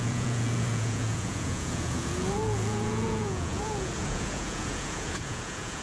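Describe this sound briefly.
Speedboat engine running steadily under a loud rush of wind and spray.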